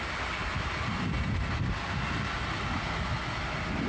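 2016 International ProStar semi-truck's diesel engine idling steadily, with uneven low rumbling from about a second in.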